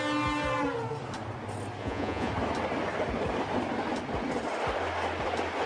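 Diesel locomotive's horn sounding in several tones, sliding slightly down in pitch and stopping about a second in. Then a passenger train rolls by with a dense rumbling rush and wheels clattering over the rail joints.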